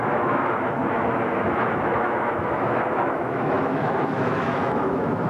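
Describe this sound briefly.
Jet engine noise from a formation of four F-14 Tomcat fighters passing overhead.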